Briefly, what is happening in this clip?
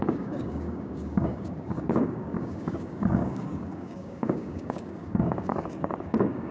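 Fireworks display.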